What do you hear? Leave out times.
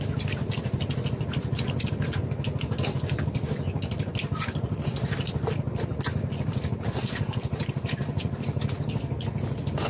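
Boiled shrimp being peeled and eaten by hand: many quick, irregular small crackles and clicks of shells snapping and breaking, over a steady low background hum.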